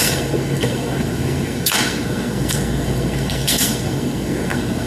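Close-up sounds of eating crab legs by hand: a handful of scattered short, sharp clicks and smacks from fingers, lips and shell, the loudest about two seconds in, over a faint steady hum.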